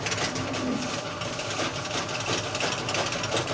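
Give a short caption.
Many rabbits chewing fresh greens: a dense, steady run of rapid crunching clicks.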